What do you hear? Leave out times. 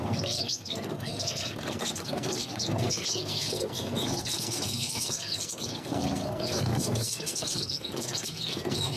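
Budgerigars chirping and chattering nonstop in a busy, high-pitched twitter, with scattered short clicks.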